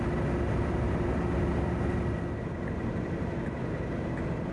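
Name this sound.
locomotive engine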